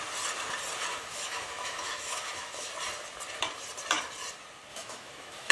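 Tomato and spice masala sizzling in a pressure cooker pot as a spatula stirs and scrapes through it. A few sharp knocks of the spatula against the pot come in the second half, the loudest near the end, while the sizzle quietens.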